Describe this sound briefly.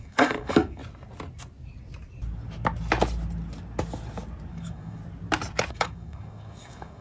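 Plastic storage bins and desk items being handled on a laminate desk shelf: scattered light clicks and knocks.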